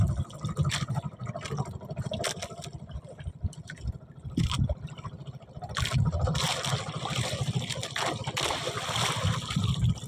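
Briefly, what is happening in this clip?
Seawater splashing and trickling around a small fishing boat, broken by many irregular sharp knocks and clatters.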